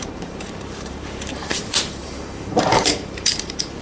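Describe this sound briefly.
A scattering of faint, light clicks and knocks, a few at a time.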